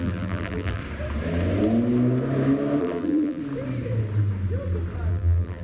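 A car engine revving hard as it accelerates past on the street, its pitch climbing for a couple of seconds through the middle and then falling away, over the low rumble of traffic.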